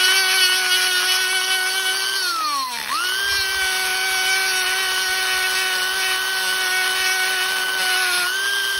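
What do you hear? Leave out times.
Old Dremel 370 rotary tool running at a steady high-pitched whine with a small spherical burr carving into a pine knot.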